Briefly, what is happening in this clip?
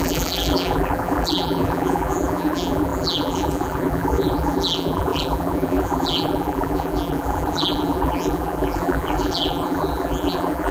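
Small birds chirping, short high chirps coming irregularly one or two at a time, over a steady low background noise.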